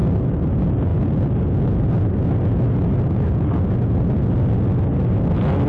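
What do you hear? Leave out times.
Airliner's jet engines at takeoff thrust heard from inside the cabin, a loud steady engine and airflow noise through the takeoff and initial climb.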